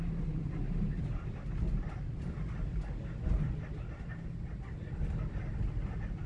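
A city bus running: steady low engine and road rumble, with faint rattles.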